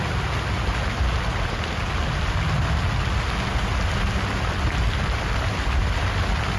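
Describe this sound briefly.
Pond fountain jet, its spray falling back onto the water as a steady splashing hiss, with a low fluctuating rumble underneath.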